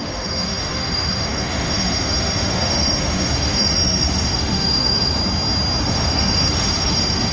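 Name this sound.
jet engine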